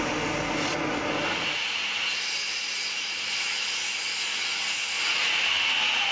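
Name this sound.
drill press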